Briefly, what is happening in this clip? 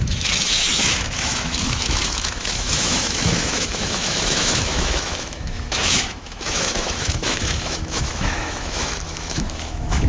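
Heavy paper wrapping rustling and crinkling as it is pulled off a foil board and bunched up by hand, with a couple of brief pauses.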